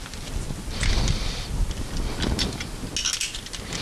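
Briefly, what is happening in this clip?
Irregular clicks and metallic clinks of an aluminium engine part being handled and fitted by hand.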